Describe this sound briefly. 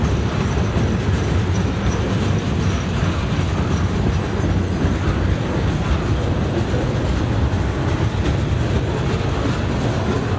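Freight train of loaded centerbeam lumber flatcars rolling past at speed: a steady, loud rumble and clatter of steel wheels on the rails.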